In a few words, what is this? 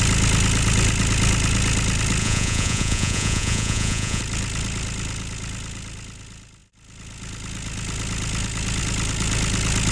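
tractor engine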